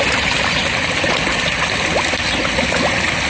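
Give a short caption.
Steady trickling of pond water.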